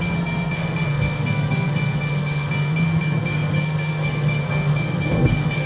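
A car driving along a road, heard from inside the cabin through a dashcam microphone: steady engine drone and road noise with a thin high-pitched whine over it. A brief louder rumble comes about five seconds in.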